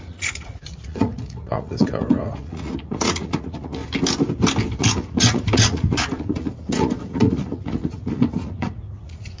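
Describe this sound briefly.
Hands and tools working on the rusty steel underside and front trunk of a classic VW Beetle.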